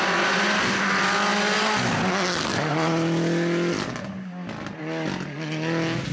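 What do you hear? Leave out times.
Rally cars driven flat out one after another, their engines revving up through each gear and dropping at every shift and lift.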